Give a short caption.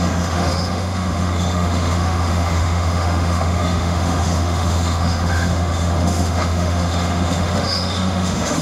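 Heavy diesel earthmoving machine running under load, its low engine note dipping and breaking off several times.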